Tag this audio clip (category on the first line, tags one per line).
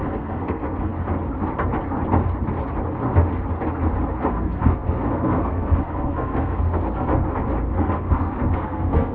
Sound effects > Objects / House appliances
appliances
deep
home
household